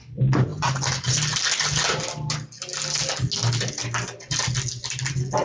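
Hockey card packs being opened and the cards handled: irregular rustling and crinkling of wrappers and cards, over a steady low hum.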